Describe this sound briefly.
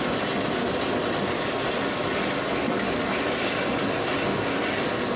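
Scotch-Brite pad scuffing a chrome truck grille, a rough rubbing, with a handful of sharp knocks from the grille against the wooden work table.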